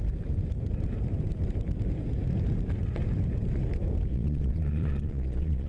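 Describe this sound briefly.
Mountain bike riding fast down a dirt forest trail: a heavy wind rush on the microphone over the tyres rolling on dirt, with scattered knocks and rattles.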